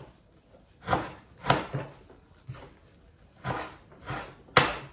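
Chef's knife chopping parsley on a wooden cutting board: about eight separate knife strikes at an uneven pace, each a sharp knock of the blade on the board.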